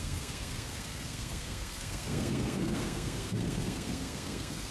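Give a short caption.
Steady rain with a constant hiss, and low rolls of thunder several times.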